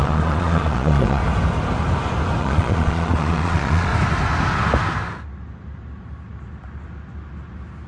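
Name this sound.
airplane cabin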